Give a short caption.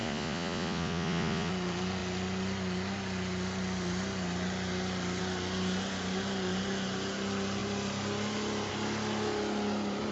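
A diesel pickup engine in the 2.6 Pro Street class runs near full throttle under steady load.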